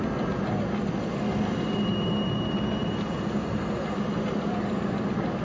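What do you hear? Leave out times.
Car engine and tyre noise heard from inside the moving car, a steady drone.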